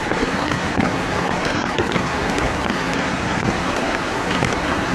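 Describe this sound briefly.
Downpour: the steady hiss of heavy rain.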